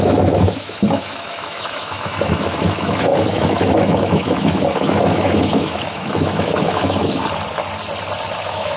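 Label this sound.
water tap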